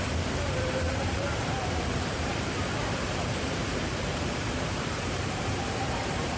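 Indoor water park ambience: a steady wash of running and splashing water from the pool and water play structure, with faint voices of people in the pool.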